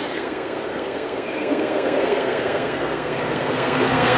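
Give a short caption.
Metra bilevel commuter train arriving.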